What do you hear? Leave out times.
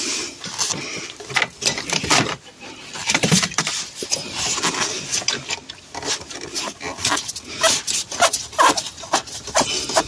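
Irregular clicks, taps and scrapes of hand tools and metal parts being worked in a car's engine bay.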